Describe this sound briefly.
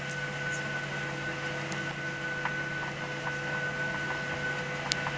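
Steady cabin noise of a Boeing 737-700 taxiing on its CFM56 engines at idle: a low hum with a steady whine at several pitches over the hiss of the cabin air, and a few faint clicks.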